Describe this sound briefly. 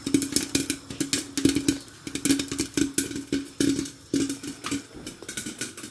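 Popcorn in a hot cast-iron pot crackling and clattering.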